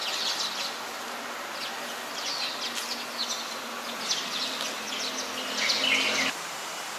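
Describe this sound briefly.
City street ambience: a steady hum of traffic with small birds chirping in short runs several times.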